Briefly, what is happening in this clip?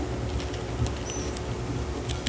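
A small blade cutting through the plastic wrap and packing tape on a cardboard parcel: scattered crackles and clicks with a few short high squeaks, over a steady low hum.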